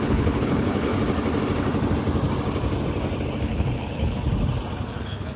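Engine-driven concrete mixer running steadily on a building site, a continuous low machine rumble.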